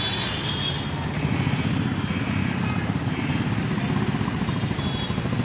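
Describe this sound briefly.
Heavy road traffic: a lorry, motorcycles and auto-rickshaws driving past close by, their engines making a dense rumble, with short horn toots several times.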